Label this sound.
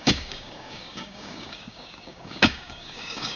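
impacts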